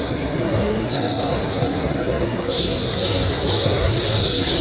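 Sneakers squeaking on a hardwood basketball court during play, in short high-pitched chirps that come thicker from about three seconds in, over a steady echoing gym din.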